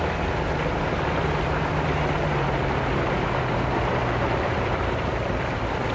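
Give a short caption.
Speedboat engine running steadily at speed over water and wind noise.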